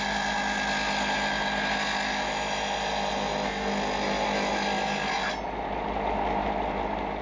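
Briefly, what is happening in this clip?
Table-mounted circular saw switching on and spinning up to a steady run.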